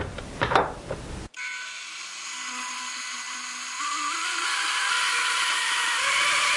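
A few clicks and knocks as the blender's plug and base are handled. Then the Vitamix blender's motor starts about one and a half seconds in and runs with a whine that steps up in pitch and grows louder as the speed dial is turned up, churning a thick smoothie. It is being restarted after it cut out from overload.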